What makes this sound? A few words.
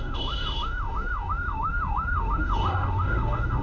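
siren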